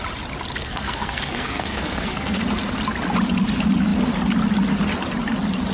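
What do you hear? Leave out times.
Small woodland brook running, a soft steady water sound.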